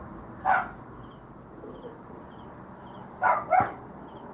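A dog barking: four short barks, one about half a second in and three close together near the end.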